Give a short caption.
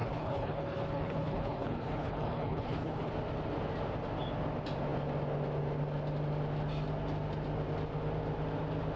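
A vehicle in motion heard from inside.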